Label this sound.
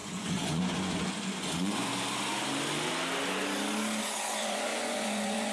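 4x4 engine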